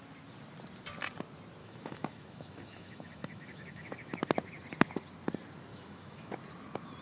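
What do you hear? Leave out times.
A small bird chirping outdoors.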